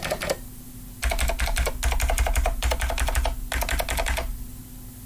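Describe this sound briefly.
Fast typing on two vintage Alps-switch keyboards in turn: a Leading Edge DC-2014 with blue Alps switches, and a custom Apple IIc keyboard with Amber Alps SKCM switches in a wooden case.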